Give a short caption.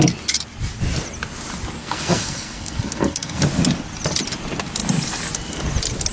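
Irregular clicks, taps and rustles of hands handling electrical wires, a bulb socket and a plastic lamp housing while rigging a homemade lamp.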